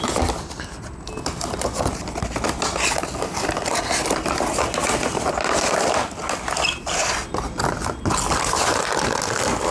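Cardboard retail box and clear plastic packaging tray being opened and handled: rustling, scraping and a run of small clicks and knocks, with louder rustling about five and a half seconds in and again near the end.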